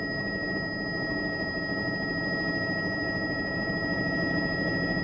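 Helicopter running in flight as it climbs after take-off, heard from inside the cabin: a steady high-pitched whine over a low, even drone of engine and rotor.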